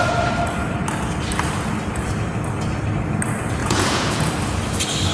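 Table tennis ball clicking off bats and the table in a few light knocks, the sharpest hit about three and a half seconds in. A voice calls out at the start and again near the end.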